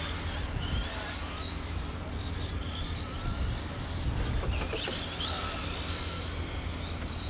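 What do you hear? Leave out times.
Radio-controlled Euro Truck racers' electric motors whining, rising and falling in pitch as the trucks accelerate and brake around the track, over a steady low rumble.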